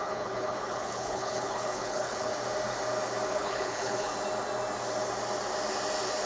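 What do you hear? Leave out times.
Laser marking machine running with a steady hum and a constant tone, unchanging throughout.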